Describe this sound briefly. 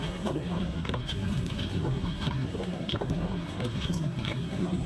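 Hand-turned stone rotary mill grinding dried corn: the upper stone turning on the lower one with a steady grinding rumble and many small clicks and crunches of grain.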